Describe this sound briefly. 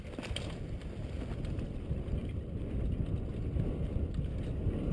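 Wind buffeting the on-body camera's microphone, mixed with the tyres of a mountain bike rumbling over a dirt trail at speed.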